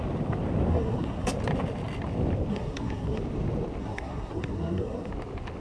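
Wind rumbling over a moving action-camera microphone while riding a mountain bike over gravel, with the tyres crunching and scattered sharp clicks and ticks from gravel and the bike, one louder click about a second in.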